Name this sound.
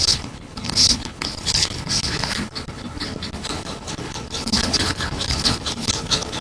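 touchscreen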